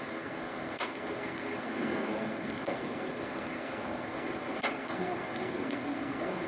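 Steel hook pick working the pin stacks of a cutaway brass TESA T60 euro cylinder held under a tension wrench: about six small, sharp metallic clicks at uneven intervals, the loudest a little under a second in and just past halfway.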